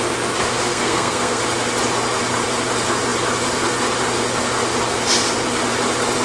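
Steady hum and whoosh of a running fan, with a light click about five seconds in.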